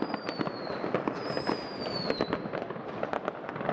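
Constant barrage of New Year's fireworks and firecrackers going off all around, dense sharp bangs and crackles over a rumbling background. In the first half, two high whistles from whistling fireworks glide slowly downward, one after the other.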